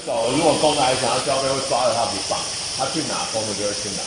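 People talking, the words not made out, over a steady high hiss.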